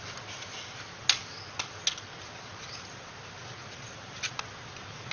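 A few light, sharp clicks of a knife blade against a plate as the crusts are cut off a slice of white bread, the clearest about a second in, over a steady faint hiss.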